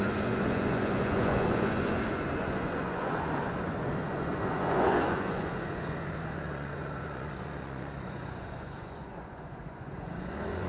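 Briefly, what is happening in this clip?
Motorcycle engine running while riding through city traffic, with road and wind noise.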